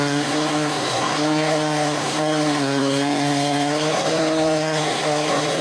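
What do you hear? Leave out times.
Chainsaw on a Logosol Woodworker's Mill chainsaw mill ripping lengthwise through a log in a quartering cut, running steadily at high revs with slight dips as it cuts.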